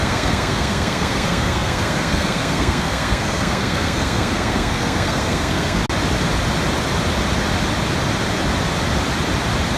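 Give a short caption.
Large waterfall pouring over a rock ledge into a gorge: a steady, unbroken rush of falling water, full and deep, that holds at one level throughout.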